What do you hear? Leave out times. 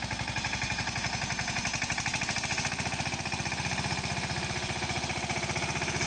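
Mahindra Yuvraj compact tractor's single-cylinder diesel engine running under load with a rapid, even chugging as the tractor pulls a trailer through deep mud.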